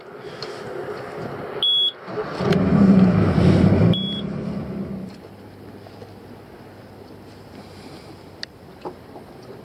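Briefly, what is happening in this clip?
Strong wind buffeting the microphone on a small fishing boat, with water lapping at the hull, in a steady rushing noise broken by several abrupt cuts.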